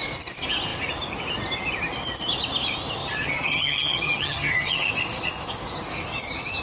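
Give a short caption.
Wild birdsong: a few scattered chirps and whistles.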